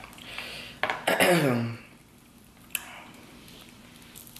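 A man's short wordless vocal sound about a second in, starting noisy and sliding down in pitch. It is followed by a single sharp click and faint crackling as fried soft-shell crab is pulled apart by hand over a plate.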